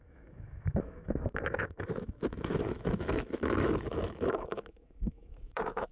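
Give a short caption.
Muffled water sloshing with irregular knocks and clicks, heard through an action camera held underwater in shallow water, the sound dull and boomy from the submerged housing.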